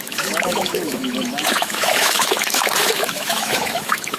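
Pond water splashing and trickling around live fish in a seine net and a shallow plastic basin, with many small irregular splashes that grow busier about two seconds in.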